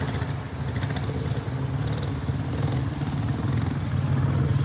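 Several quarter midget race cars' small single-cylinder Briggs & Stratton Animal engines running together in a steady, droning buzz.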